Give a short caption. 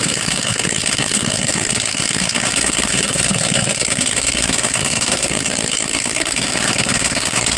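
Microcosm M88 miniature walking-beam steam engine running fast and steady: a rapid, even clatter of its piston, slide valve and flywheel with puffs of exhaust steam. It is running a little faster than ideal and grows slightly quieter over the stretch.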